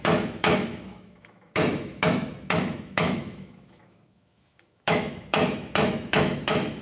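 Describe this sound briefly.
Ball-peen hammer striking a steel bushing press tool and a rusted leaf-spring shackle bushing to drive the bushing out. The blows are sharp and metallic and come in quick bursts of several strikes with short pauses between, each ringing briefly.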